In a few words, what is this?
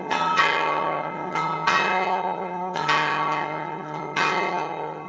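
church bell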